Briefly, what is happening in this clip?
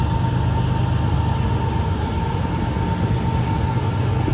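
Diesel-hauled freight train running along the riverbank: a steady low rumble with a thin steady whine above it.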